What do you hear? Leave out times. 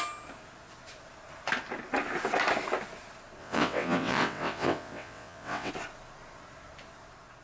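Hard plastic clicks, knocks and scraping as the Toshiba VC-8300 vacuum cleaner's hinged plastic housing is handled and closed, with a few sharp snaps as the halves come together and latch.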